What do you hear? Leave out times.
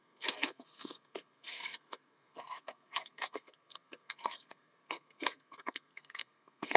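Plastic shrink wrap and a sealed trading-card pack being handled and torn open by hand.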